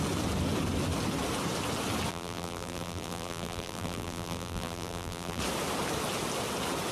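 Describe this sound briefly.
Heavy rain falling steadily on forest foliage, a dense even hiss.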